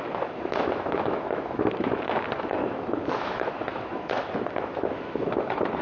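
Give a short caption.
Many fireworks and firecrackers going off at once: a continuous crackle of overlapping bangs.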